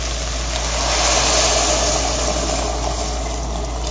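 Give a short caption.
Chicken and rolled oats sizzling in a stainless steel wok while a spatula stirs and scrapes.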